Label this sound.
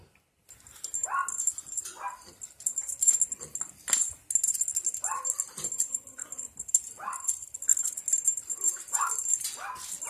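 puppy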